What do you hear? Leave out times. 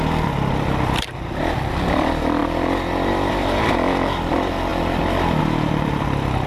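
Dirt bike engine heard close up from the bike, revving up and falling off again and again as it is ridden hard round a dirt track.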